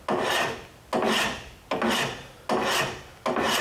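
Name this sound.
block plane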